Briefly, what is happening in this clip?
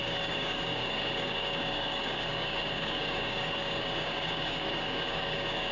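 Lathe running steadily with a constant whine, spinning a glass vacuum tube in its chuck while a cutter is held against the glass to score a line around it.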